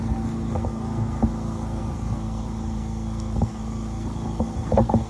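An engine running steadily with a low, even hum, with a few light knocks of footsteps on the wooden raft deck.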